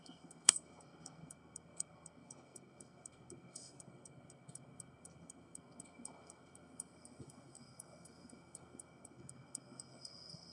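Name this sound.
pocket watch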